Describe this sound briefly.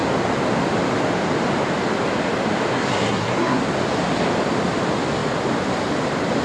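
Heavy beach-break surf: waves breaking and whitewater rushing in a continuous noise.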